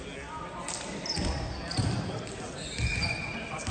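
A volleyball bouncing on a hardwood gym floor, a few dull thuds, with short high squeaks of sneakers on the floor, in a large echoing hall.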